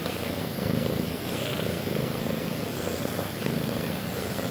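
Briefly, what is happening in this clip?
A cat purring softly and steadily.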